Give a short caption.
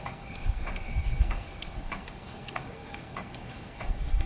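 Uncased brass clock movement ticking steadily, its escapement giving even, regular clicks. Several low rumbles come and go underneath.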